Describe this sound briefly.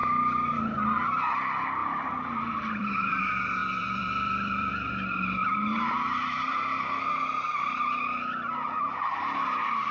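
C4 Corvette's V8 revving as its rear tires squeal in donuts on asphalt, the squeal wavering up and down in pitch as the car circles.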